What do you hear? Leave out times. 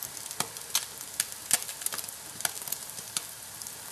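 Whitebait patty bound with egg frying in butter in a non-stick pan.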